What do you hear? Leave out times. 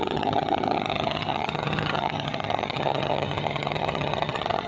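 Stihl MS 381 two-stroke chainsaw cutting into the trunk of an old teak tree, its engine note sagging and recovering as the chain bites under load.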